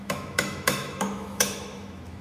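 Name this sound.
chisel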